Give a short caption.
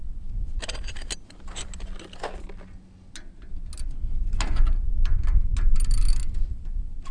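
Socket ratchet wrench clicking in repeated runs as it backs the nuts off the rusty knife sections of a sickle bar mower, with metal clinks of the loose sections and nuts being handled.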